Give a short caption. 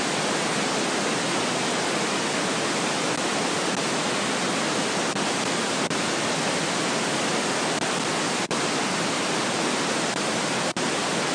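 Steady static hiss like white noise.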